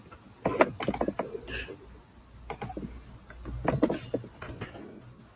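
Computer keyboard being typed on: scattered keystrokes in a few short clusters.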